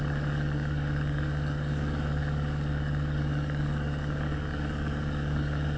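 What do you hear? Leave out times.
Piper Colt's four-cylinder Lycoming O-235 engine and propeller droning steadily in flight, with a rush of airflow over an outside-mounted camera.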